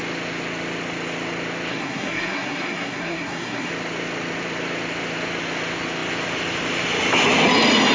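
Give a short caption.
Level-crossing warning bells ringing steadily while the barriers are down.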